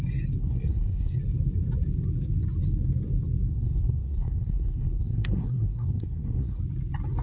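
Low, steady rumble of a car rolling slowly over a rough, potholed dirt road, heard from inside the cabin, with a few light knocks from the suspension. A thin, steady high-pitched tone runs above it.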